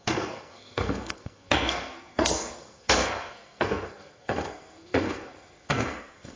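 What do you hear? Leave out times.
Footsteps on a bare floor in an empty, unfinished room: about ten heavy steps at a walking pace, each with a short echo.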